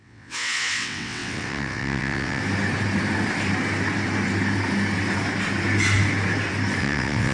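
Stainless steel double-cone mixer running: its electric motor and worm gearbox give a steady hum under an even hiss as the vessel turns. The sound starts about half a second in, and there is a single light knock about six seconds in.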